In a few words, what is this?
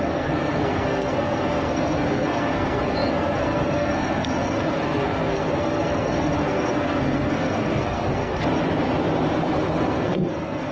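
engine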